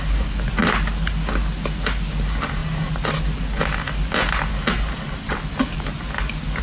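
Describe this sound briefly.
Biting and chewing a lump of white chalk: a steady run of sharp, crumbly crunches.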